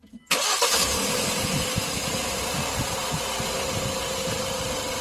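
Hyundai Santa Fe 2.0T's turbocharged four-cylinder engine running steadily with the front wheels off the ground, coming in suddenly about half a second in. No creak is heard: without load on the suspension the creaking noise does not appear.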